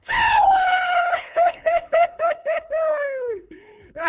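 Someone screaming in excitement as they cheer a goal. It starts with one long, high held yell, then a quick run of about six short yelps, and ends in a long yell that falls in pitch.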